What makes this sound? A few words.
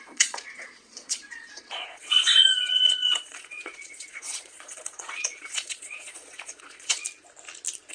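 rooster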